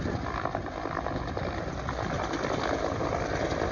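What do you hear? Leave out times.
Two-bladed water-bombing helicopter flying in low and passing overhead, its rotor beating loudly.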